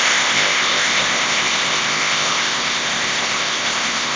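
Rain falling steadily on the pen's roof, an even hiss.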